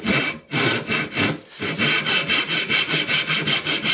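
Handsaw cutting across a wooden board to start a tenon shoulder, its teeth riding in a chisel-pared notch at the knife line. A few slow strokes with short pauses, then quick, even back-and-forth strokes from about two seconds in.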